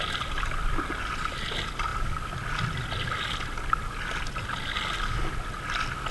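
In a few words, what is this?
kayak paddle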